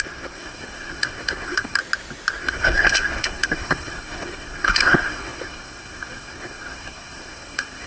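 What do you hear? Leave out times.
Gaff and tackle knocking and clicking against a small boat's side while a big Atlantic cod is gaffed at the surface.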